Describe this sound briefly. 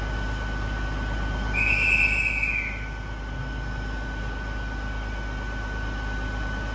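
Great Western Railway Hitachi bi-mode InterCity Express train standing at the platform, its underfloor diesel engines running with a steady low rumble and a steady high whine.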